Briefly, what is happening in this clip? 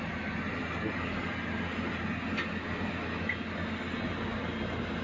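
Diesel engine of a Hino 500 hook-lift truck running steadily under load as its hydraulic arm tips a roll-off bin of garbage, a continuous heavy rumble with a low steady hum.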